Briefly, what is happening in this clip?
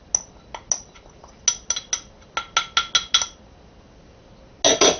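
Small ceramic bowl tapped again and again against a stainless-steel mixing bowl to knock out almond flour.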